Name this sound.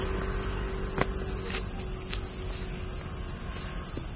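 insects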